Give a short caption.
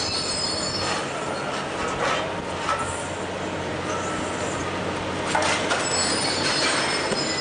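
Long-reach demolition excavator crushing the concrete top of a building with its hydraulic jaws: the diesel engine runs steadily under load while concrete cracks and breaks several times.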